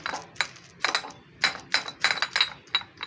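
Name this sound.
cat chewing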